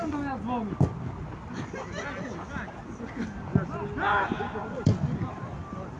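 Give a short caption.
Football match on an artificial pitch: players' scattered shouts carry from across the field, with several sharp thuds of the ball being kicked.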